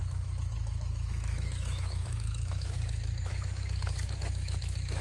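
Steady low rumble, with light crunching and rustling steps through dry cane leaves about three and a half to five seconds in.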